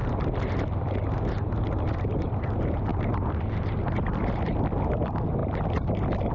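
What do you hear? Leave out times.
Honda Rebel 500 motorcycle cruising at a steady speed on a wet road in rain: wind rushing over the camera microphone on top of a steady low drone from the parallel-twin engine and tyres, with frequent tiny ticks. The pace holds even throughout, with no revving or gear changes.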